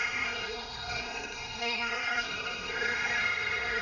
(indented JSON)
{
  "title": "Tempelhof, Berlin - bagpipe player practising",
  "date": "2013-08-11 16:00:00",
  "description": "3 bagpipe players practising on Tempelhofer Feld, surrounded by the noise of the nearby Autobahn.\n(Sony PCM D50, DPA4060)",
  "latitude": "52.47",
  "longitude": "13.40",
  "altitude": "50",
  "timezone": "Europe/Berlin"
}